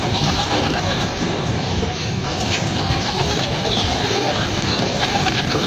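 A flock of feral rock pigeons cooing repeatedly over steady background noise.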